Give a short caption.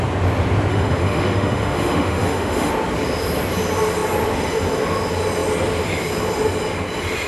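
Moscow Metro 81-765 "Moskva" car running in the tunnel, heard from inside the cabin.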